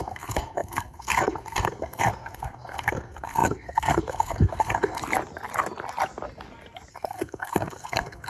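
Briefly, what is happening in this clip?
A dog chewing a chunk of carrot.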